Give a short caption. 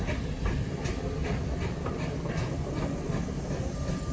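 A rake of heritage passenger coaches rolling past, a steady rumble of wheels on rail with repeated clicks as the wheels cross rail joints. Now and then a brief, thin wheel squeal.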